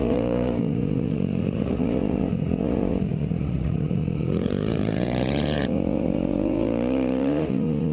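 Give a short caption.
Dirt bike engine heard close up from on the bike, revving hard with its pitch rising and falling again and again as the rider works the throttle and shifts gears around a motocross track.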